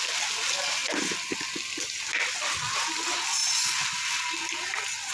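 Dried red chillies, garlic and red chilli powder frying in hot oil in a small kadhai for a tadka: a steady sizzle with crackling and a few sharper clicks.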